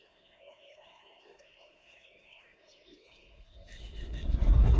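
Small birds chirping and twittering. About three and a half seconds in, a rising whoosh swells up under them and reaches its loudest near the end.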